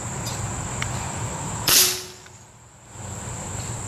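A single shot from a Benjamin Bulldog big-bore pre-charged pneumatic air rifle, one sharp loud crack about two seconds in, followed by a brief low ring.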